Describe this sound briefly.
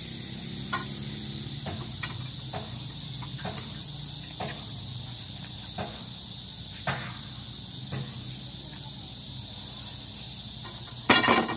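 Steady high-pitched insect chirring, with metal clanks as a long metal pipe is worked as a lever against metal.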